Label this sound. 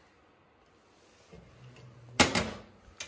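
cabinet door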